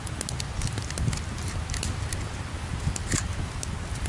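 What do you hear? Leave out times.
Campfire crackling, with scattered sharp pops at irregular intervals.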